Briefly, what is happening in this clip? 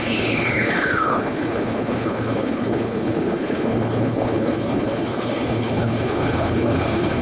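Kintetsu 3220-series electric train standing at a platform with a steady low electrical hum.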